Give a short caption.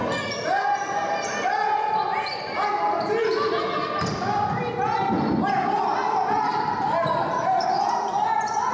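A basketball being dribbled and bouncing on a hardwood court during play, with voices calling out, all echoing in a large, near-empty sports hall.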